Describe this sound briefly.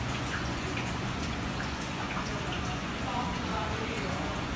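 Steady background noise with faint voices of people talking.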